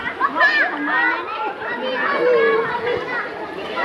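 A group of women's voices talking and calling out over each other in lively, playful chatter, some voices rising high.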